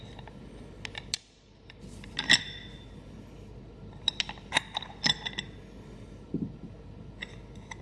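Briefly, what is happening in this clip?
Steel pistons of a disassembled seven-piston variable AC compressor being lifted out and set down, making irregular metallic clinks and taps, a few of them louder.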